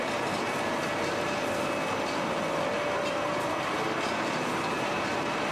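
Vertical ring-die pellet mill running: a loud, steady mechanical clatter with a faint steady tone running through it.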